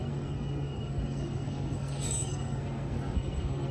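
Steady low mechanical hum of a running engine or machine, with a brief high squeak about two seconds in.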